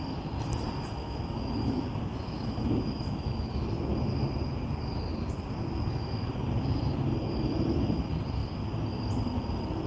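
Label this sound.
insects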